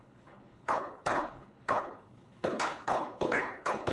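A slow clap: hands clapping in single claps spaced about half a second apart, then speeding up to several claps a second in the second half.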